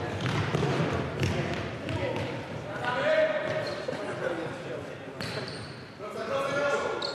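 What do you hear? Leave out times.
Futsal players' shouts and calls in a large sports hall, with the ball being kicked and bouncing on the wooden floor at intervals.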